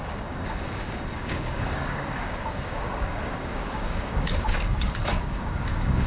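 Low rumble of wind and road noise on an arm-strapped action camera's microphone while riding, with a few sharp clicks or rattles about four and a half seconds in.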